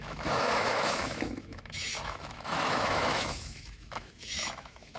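A metal scoop rakes through steamed (parboiled) paddy in an iron wok, and the grains are emptied out in repeated rattling swishes, three long ones about a second apart plus a short one, each lasting about a second.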